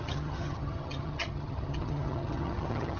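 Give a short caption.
Renault R5's small four-cylinder engine heard from inside the cabin while driving, with steady road noise; the engine note drops and picks up again a couple of times, and a few light ticks and rattles come through. The transmission mount has just been replaced, and the car runs without its former clunking.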